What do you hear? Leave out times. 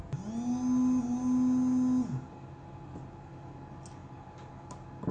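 A small cylindrical vibration motor with an off-centre weight, mounted on a prototype circuit board, buzzes steadily at a fixed pitch.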